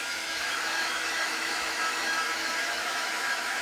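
Handheld craft heat gun blowing steadily while drying freshly applied chalk paste on a stencilled wooden frame.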